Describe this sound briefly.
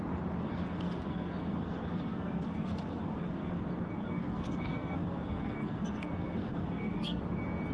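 Steady traffic hum with a vehicle's reversing beeps repeating evenly in the background, and a few short, sharp calls from Arctic terns.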